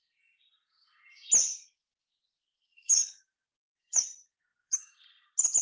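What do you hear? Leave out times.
Caged kemade bird calling in a rapid 'nembak' run.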